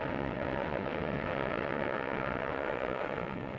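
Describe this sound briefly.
A Boeing 787-9's twin jet engines as the airliner flies low over the runway and lands.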